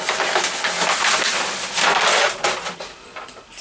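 Cardboard mailing tube being torn open and crumpled by hand: a run of ripping and crinkling noises, loudest about two seconds in, then quieter.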